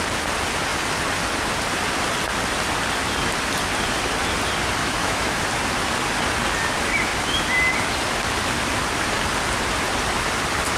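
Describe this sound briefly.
Steady rain falling on a pond's surface, an even pattering hiss.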